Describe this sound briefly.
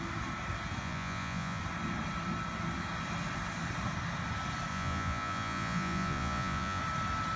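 Farm tractor engine running steadily while it pulls a large seed drill across a field.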